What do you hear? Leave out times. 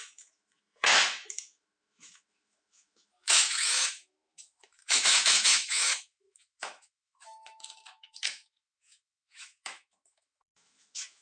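Scattered clicks and clatters of pliers and small plastic and metal parts as a Ryobi ESK-3500 chainsaw is taken apart by hand.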